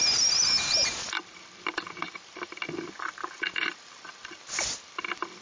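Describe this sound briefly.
Small handheld power tool shaping maple, running with a steady high whine and squeaky high scraping sounds.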